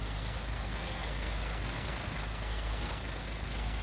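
Hino coach's diesel engine idling steadily, a constant low hum.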